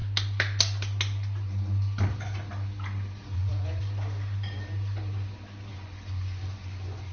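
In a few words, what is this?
clay slapping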